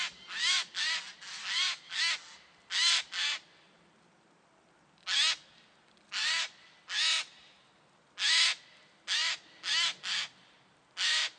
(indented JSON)
{
  "title": "Lac de Robertville, Belgique, Waimes, Belgique - Eurasian Jay near the lake",
  "date": "2022-01-06 16:00:00",
  "description": "Screaming and echoing.\nGeai des chênes\nGarrulus glandarius\nTech Note : Sony PCM-D100 internal microphones, wide position.",
  "latitude": "50.45",
  "longitude": "6.11",
  "altitude": "507",
  "timezone": "Europe/Brussels"
}